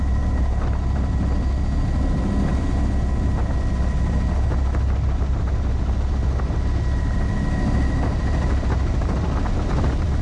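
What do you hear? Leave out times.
Helicopter in flight heard from the open, doors-off cabin: steady loud rotor and engine noise with a constant deep drone, a faint steady high whine, and wind rushing in through the open doorway.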